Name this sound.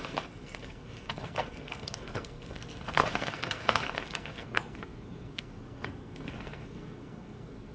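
paper bag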